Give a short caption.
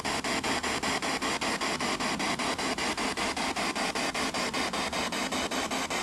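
Ghost-hunting spirit box sweeping through radio stations: a steady hiss of static chopped into rapid, even pulses.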